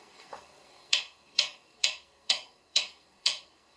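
Knife slicing through a peeled avocado half and striking the wooden cutting board with each cut: a regular run of sharp clicks, about two a second, starting about a second in.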